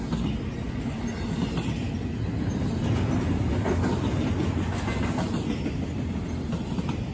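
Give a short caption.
Double-stack intermodal freight train's well cars rolling past close by.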